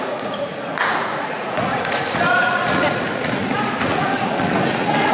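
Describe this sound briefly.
Basketball game in an echoing school gym.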